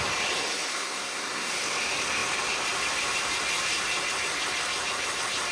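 Lovair Air Fury C1 hand dryer, a modified Hokwang/Fastdry JA05, running steadily with a constant rush of air, its airflow striking the hands held under the outlet.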